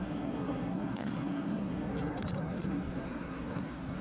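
Handling noise: a few small clicks and taps, one about a second in and a short cluster around two and a half seconds, over a steady low hum in the room.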